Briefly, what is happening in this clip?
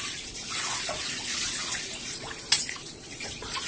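Water from a hand-held shower head spraying steadily as a wet cat is rinsed in a bathtub, a continuous hiss of running water.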